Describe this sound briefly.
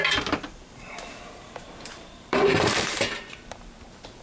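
Metal clattering and clinking of an air fryer's plastic-coated basket and loose wire rack as they are handled.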